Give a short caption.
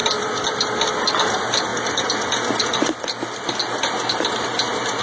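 Several vintage mechanical clocks ticking together, a steady run of overlapping ticks.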